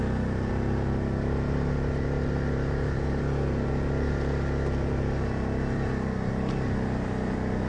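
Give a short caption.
ATV engine running under throttle as the quad drives through snow.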